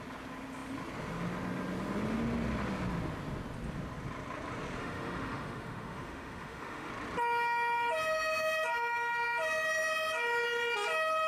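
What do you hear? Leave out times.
Road traffic and vehicle noise.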